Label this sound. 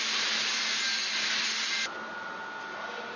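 hiss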